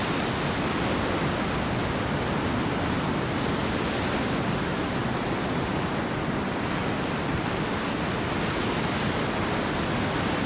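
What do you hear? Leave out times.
Ocean surf washing onto a beach: a steady rush of breaking waves that swells and eases slightly.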